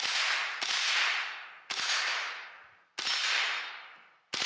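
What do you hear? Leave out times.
Semi-automatic Smith & Wesson M&P 15-22 rifle in .22 LR, fired at targets.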